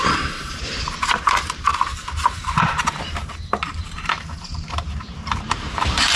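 Scattered clicks and clacks of hands fitting parts back onto the top of a John Deere Gator 825i engine, with a few sharper knocks in the middle. Near the end a cordless power tool starts running.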